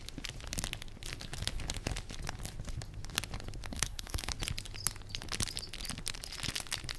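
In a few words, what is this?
pen writing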